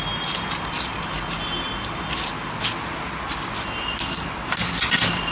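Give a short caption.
Scissors snipping through thin craft paper as a small beak shape is cut out, over a steady low hum.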